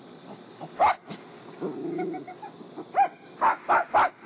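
Dog barking at a door: one sharp bark about a second in, then a quick run of five barks near the end, over a steady high hiss.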